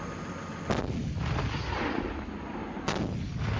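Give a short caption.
Heavy gunfire from a Panhard AML-90 armoured car's 90 mm gun.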